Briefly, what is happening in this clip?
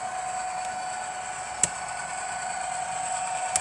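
Model Coaster commuter train of bilevel passenger cars running past on model track.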